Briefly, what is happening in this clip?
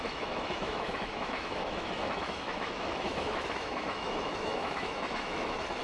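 Freight train of container flatcars rolling past, the wheels clicking over the rail joints in a steady clickety-clack.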